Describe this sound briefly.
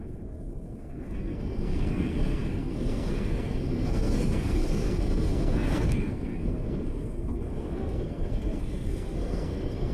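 Wind buffeting the action camera's microphone during a tandem paraglider flight: a loud, steady low rushing.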